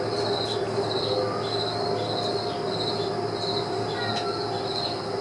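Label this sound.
insect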